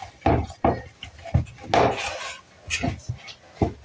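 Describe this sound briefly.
Lahmacun dough being kneaded by hand in a plastic bowl.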